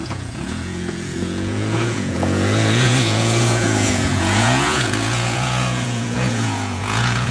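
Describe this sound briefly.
Dirt bike engine revving and easing off with gear changes as it rides the track, its pitch dropping and climbing several times.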